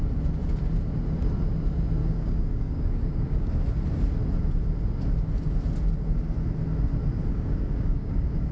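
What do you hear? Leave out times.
Airbus A380 cabin noise in the climb: the steady low rumble of its Rolls-Royce Trent 900 engines and airflow past the fuselage, heard from a window seat over the wing.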